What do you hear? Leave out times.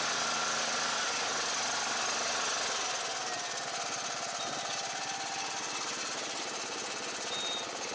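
2021 Iseki five-row rice transplanter running in a flooded paddy: a loud, steady mechanical clatter from the machine with its engine running underneath.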